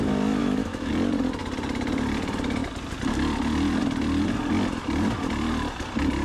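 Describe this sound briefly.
KTM 300 XC-W two-stroke dirt bike engine running under the rider, its revs rising and falling with the throttle as it picks its way over rocks.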